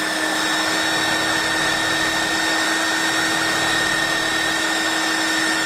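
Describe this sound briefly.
Electric belt sander, mounted upside down as a bench grinder, running at a steady whine while a forged knife blade is held against its belt.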